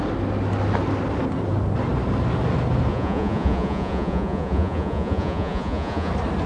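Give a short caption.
Street ambience.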